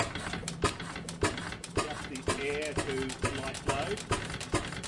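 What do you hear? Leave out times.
1911 Tangye AA 'Benzoline' single-cylinder stationary petrol engine running on its original magneto ignition, with a rapid, steady mechanical clatter.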